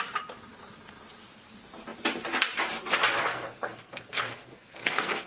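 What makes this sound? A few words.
sheet metal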